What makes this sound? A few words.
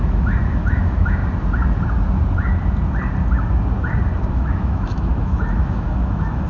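animal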